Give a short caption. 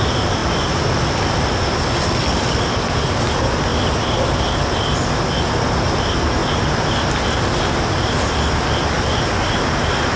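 Insects chirping outdoors.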